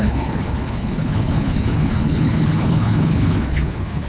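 Low, steady rumble of a motor vehicle engine in the background, growing a little louder mid-way.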